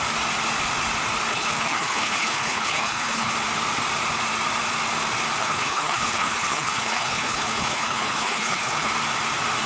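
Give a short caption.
Heat gun blowing steadily, with a faint motor hum under the rush of air, warming the seat's vinyl so it can be stretched into place.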